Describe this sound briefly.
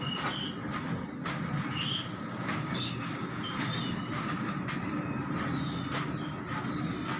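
Freight train wagons rolling past at close range: a steady rumble of steel wheels on the rails, with irregular clacks and many short, high-pitched wheel squeals.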